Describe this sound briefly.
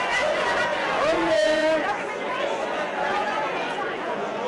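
Crowd chatter on a red-carpet press line.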